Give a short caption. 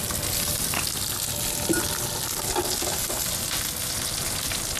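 Halved cremini mushrooms searing in hot olive oil in a stainless-steel skillet: a steady sizzle with scattered sharp pops and crackles.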